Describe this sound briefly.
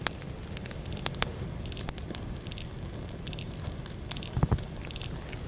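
Campfire crackling, with sharp pops now and then.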